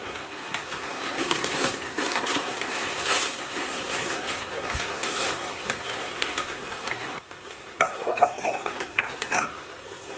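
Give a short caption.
Aerosol spray can hissing in short spurts as blue paint is sprayed onto cast-metal electric motor end covers.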